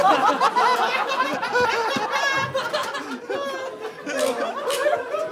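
A group of people laughing together at a joke, many voices overlapping with chuckles and higher-pitched laughs.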